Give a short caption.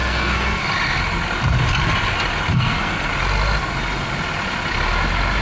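CAT wheel loader's diesel engine running and revving under load as it drives and works its log grapple, its pitch rising and falling.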